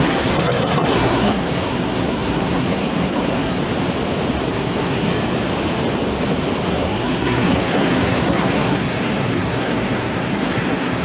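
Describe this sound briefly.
Steady, loud rush of water from a rain-swollen stream pouring over a small waterfall and rocks.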